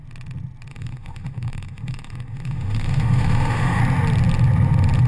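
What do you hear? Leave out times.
Toyota Tacoma pickup driving on a dirt track, heard from a camera mounted on the outside of the truck: a low engine rumble that slowly builds.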